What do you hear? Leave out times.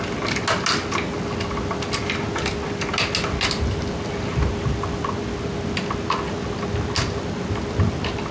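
Irregular small clicks and snips of hand tools working electrical wire at a receptacle: wire strippers trimming the conductors' over-stripped ends and the wires being handled and bent onto the terminals. A faint steady hum underneath.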